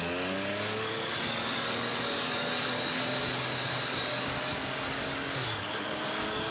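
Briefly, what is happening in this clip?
Triumph Street Triple RS's 765 cc three-cylinder engine pulling away from a standstill.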